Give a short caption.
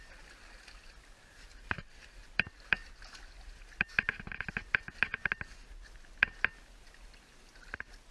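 Water sloshing as someone moves through water in a narrow slot canyon.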